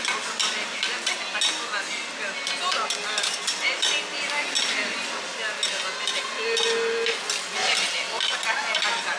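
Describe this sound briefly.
Metal spatulas clacking and scraping on a hot iron griddle in quick, irregular strokes as food is chopped and turned, with a steady sizzle underneath.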